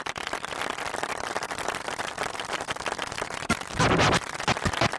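Audience applauding, with a louder surge about four seconds in.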